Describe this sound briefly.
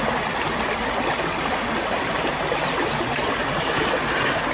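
Fast-flowing creek water rushing steadily over rocks.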